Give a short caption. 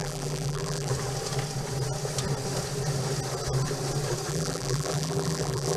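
Yardbird drum chicken plucker running, its electric motor giving a steady low hum while a scalded Cornish Cross chicken tumbles against the rubber plucking fingers and a garden hose sprays water into the drum, making a constant splashing hiss.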